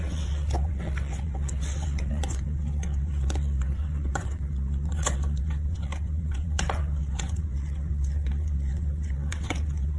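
A dog gnawing a hard chew stick held between its paws: irregular crunching clicks of teeth on the chew, over a low steady hum.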